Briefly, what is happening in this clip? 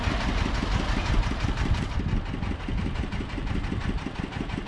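Loaded BOXN freight wagons rolling past with a loud, steady rumble of wheels on the track.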